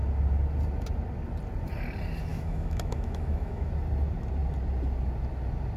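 Steady low rumble of a car driving slowly, heard from inside the cabin, with a few faint clicks.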